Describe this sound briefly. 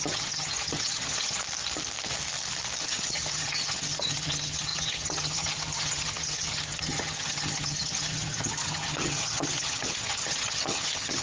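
Chopped red onion sizzling in hot oil in a metal wok, with a steady hiss and frequent sharp ticks as a wooden spatula scrapes and taps against the pan while stirring.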